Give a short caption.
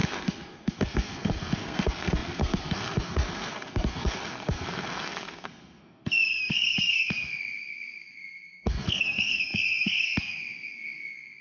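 Consumer fireworks going off.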